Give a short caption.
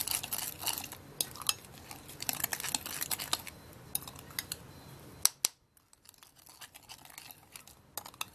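Metal spoon stirring a gritty paste of ground almond, oats, sugar, yogurt and honey in a glass bowl, scraping and clinking against the glass.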